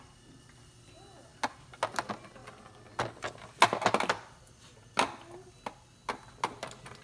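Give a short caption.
Irregular sharp clacks and rattles of a ball knocking around the clear plastic track of a Petstages Invironment Nature Track cat toy as a kitten bats at it, coming in scattered clusters.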